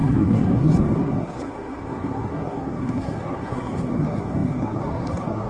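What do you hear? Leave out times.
MD 520N NOTAR helicopter's turbine engine, main rotor and tail fan running as it flies nearby.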